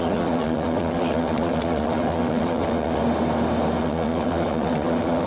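Steady machine drone with a constant hum, unchanging throughout, with a few faint ticks over it.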